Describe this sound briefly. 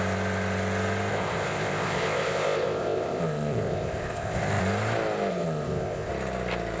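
Toyota off-road truck's engine revving as it ploughs through deep snow, its pitch rising and falling over and over.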